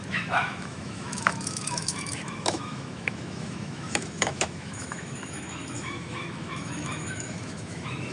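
Utensils and small cups clicking and tapping against a steel pot as food is served, with a quick run of clicks about a second in and a few single taps after. Faint short animal calls come now and then over a steady low background hum.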